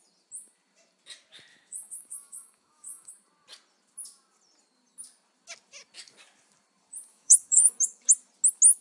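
Squirrel monkeys giving short, high-pitched chirps: a few scattered, a quick run of four about two seconds in, and a louder quick run of about seven near the end.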